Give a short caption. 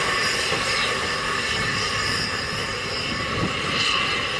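SECR P-class 0-6-0 tank locomotive No. 178 moving slowly off under steam: a steady, loud rush and hiss of escaping steam, without a clear chuff beat.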